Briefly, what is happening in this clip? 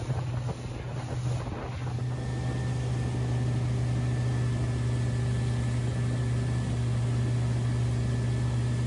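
Suzuki 80 hp four-stroke outboard motor running at steady cruising speed under a boat at sea, a steady low drone with a fainter whine above it. Wind buffets the microphone.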